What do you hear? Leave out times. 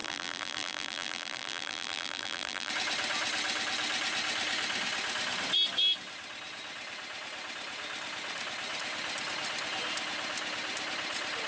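Dense traffic-jam din: many vehicle horns honking over idling engines and the voices of a crowd.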